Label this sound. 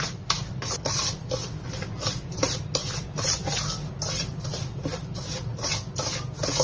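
spoon and bowl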